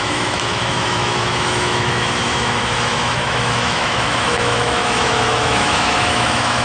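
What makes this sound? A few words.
motor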